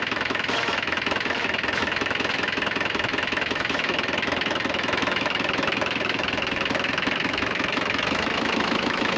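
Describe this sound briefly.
McCormick D430 tractor's three-cylinder diesel engine idling steadily, with an even diesel knock.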